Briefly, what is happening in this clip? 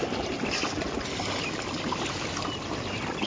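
Lake water lapping, with many small plops and splashes of fish feeding at the surface among floating puffed rice.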